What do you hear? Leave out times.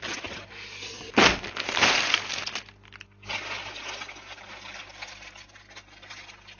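Clear plastic bags of toy building bricks crinkling and rustling as hands spread and sort through a pile of them, with the bricks inside clicking against each other.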